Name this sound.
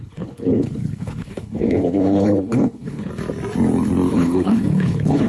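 big cat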